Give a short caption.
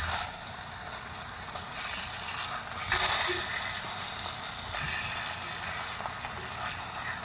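Beef short ribs searing in hot oil in an enamelled cast-iron Dutch oven.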